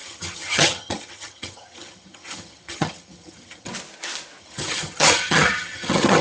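Hollow thumps of a large inflatable rubber ball bouncing and being caught, a few single hits a couple of seconds apart, then a close cluster of thumps and scuffling as the ball is grabbed near the end.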